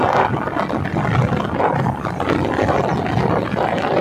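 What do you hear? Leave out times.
Wind rushing over the microphone of a moving motorcycle, mixed with the motorcycle's running noise and tyre noise, with a couple of louder gusts.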